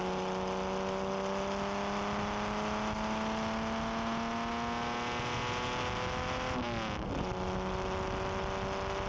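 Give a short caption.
Jaguar straight-six engine of the HW Alta-Jaguar vintage racing car, heard loud from its open cockpit, accelerating hard through the gears.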